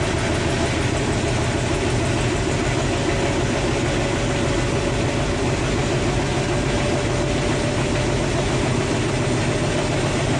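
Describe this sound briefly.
Beko WDC7523002W washer-dryer in its final spin, the drum turning at high speed with a steady loud rushing rumble. A faint motor whine slowly rises in pitch as it goes.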